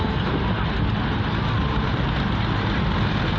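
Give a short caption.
Steady road and wind noise heard inside the cabin of a moving car: an even rumble of tyres and engine.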